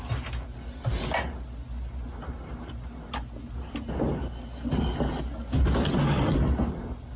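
Handling noise and light knocks as a phone is moved and set down on a shelf, then scattered knocks and rustling with a heavier thump about five and a half seconds in.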